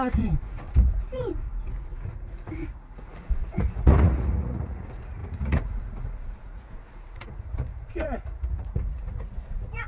in the tunnel with Caterina